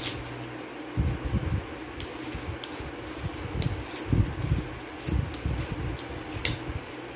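A metal spoon clicking and scraping in a plastic yogurt cup, with a few soft low knocks of eating, over a steady background hum.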